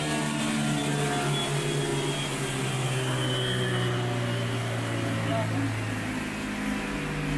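Honda Click 125 scooter's single-cylinder engine and CVT drive held at high revs at top speed on a chassis dyno, a loud, steady run of nearly constant pitch.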